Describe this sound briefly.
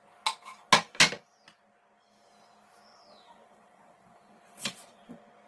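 A few sharp knocks.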